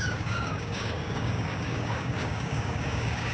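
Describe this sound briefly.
Truck engine running and road noise, heard from inside the cab while driving, slowly getting a little louder.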